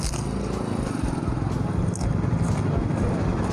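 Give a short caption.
A motor vehicle engine running close by, a steady low drone that grows a little louder; a couple of faint crunches from biting a crisp fried snack.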